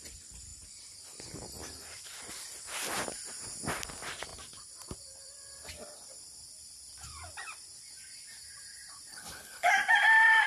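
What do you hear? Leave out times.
Chickens scratching and pecking with soft clucks.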